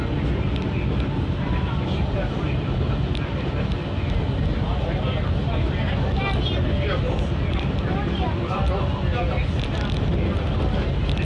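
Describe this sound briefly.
Walt Disney World Mark VI monorail (Monorail Black) running at speed, heard inside the passenger cabin: a steady low rumble, with passengers' voices chattering over it.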